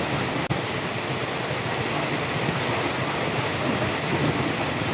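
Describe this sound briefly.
Blowtorch burning with a steady, even hiss.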